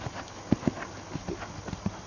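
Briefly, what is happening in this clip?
Hoofbeats of a gelding cantering on a sand arena surface: a quick, rolling run of dull thuds, stride after stride.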